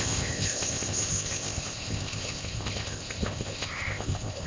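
Chicken pieces deep-frying in hot oil in a metal pan: a faint steady sizzle with small scattered pops and crackles.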